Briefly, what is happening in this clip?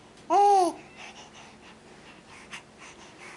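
Young infant cooing.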